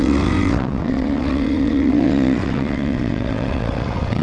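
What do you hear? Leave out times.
Four-stroke single-cylinder dirt bike engine running under way, its pitch rising and falling with the throttle.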